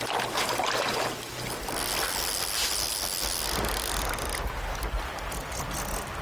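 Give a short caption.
A hooked trout thrashing and splashing at the surface as it fights the fly line, in several irregular bursts of splashing over the steady rush of the stream.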